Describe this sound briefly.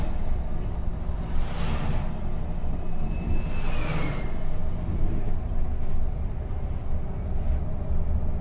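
Volvo B11R coach's rear-mounted diesel engine and road noise heard from inside the driver's cabin at highway speed.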